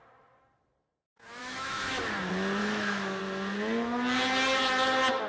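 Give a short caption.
Two-stroke snowmobile engine revving hard and easing off over and over as the sled is ridden, its pitch rising and falling with each burst of throttle.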